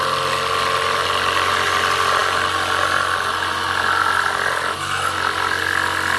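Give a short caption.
Proxxon SS 230/E mini jig saw running steadily with its reciprocating blade sawing through a thin sheet, cutting out an internal opening begun from a drilled hole.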